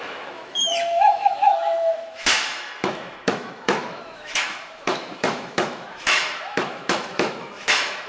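Improvised junk percussion: sharp hits on pots, pans, buckets and a metal dish, each with a short metallic ring, about two a second, starting about two seconds in. Before the hits come a few short whistled, bird-like calls with a wavering held tone.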